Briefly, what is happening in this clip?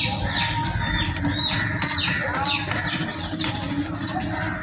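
Birds calling, with clusters of short repeated high calls and a few longer, steady high trills, over faint clicks and mouth sounds of someone eating rice by hand.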